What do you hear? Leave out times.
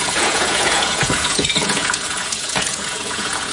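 Cold tap water pouring hard into a pot of foamy water around a freshly boiled crab, a steady rushing splash that cools the crab so it stops cooking.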